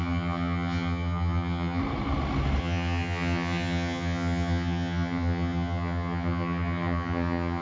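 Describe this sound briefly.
Diesel coach bus engine running as the coach pulls out and drives away, with a steady low rumble.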